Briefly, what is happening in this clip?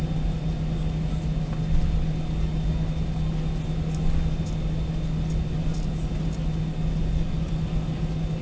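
Cabin noise of an Airbus A320 taxiing.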